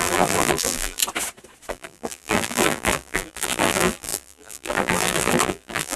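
Handling of a new stainless-steel trash can and its black plastic inner bucket: irregular knocks, scrapes and rattles of plastic against metal, in short bursts with brief pauses.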